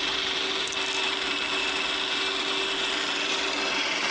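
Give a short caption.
Electric garden shredder running with a steady motor hum, grinding up thin dry branches fed into its hopper; the pitch sags slightly as it takes the load.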